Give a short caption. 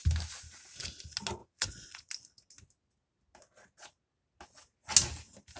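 Mail packaging being torn open and handled: repeated bursts of tearing, crinkling and rustling of a plastic mailer bag and cardboard, with short pauses between them.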